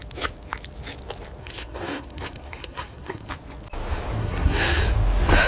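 Wet crunching and chewing as raw meat is bitten and torn. About three and a half seconds in, it gives way to a deep low rumble with two heavy breaths less than a second apart.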